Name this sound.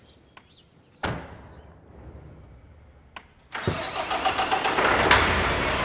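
truck engine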